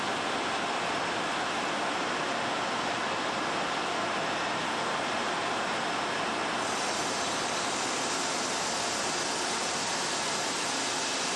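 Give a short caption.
Kyocera MSR heavy milling cutter with carbide inserts cutting into a ship engine block.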